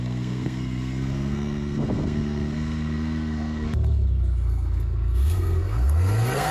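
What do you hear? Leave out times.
ATV engine running steadily as the quad pulls away down a dirt track.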